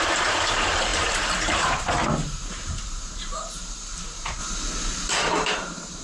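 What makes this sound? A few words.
pouring water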